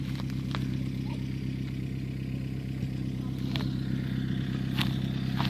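A vehicle engine idling steadily, with a few faint ticks over it.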